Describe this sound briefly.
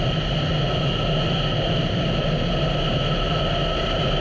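2017 Honda Africa Twin's parallel-twin engine running at a steady cruising speed, mixed with wind and road noise, held at an even pitch with no change in revs.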